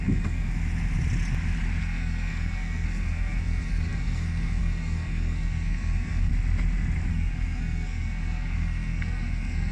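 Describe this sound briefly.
Kubota U25 mini excavator's diesel engine running steadily while the hydraulics work the boom and swing the upper structure.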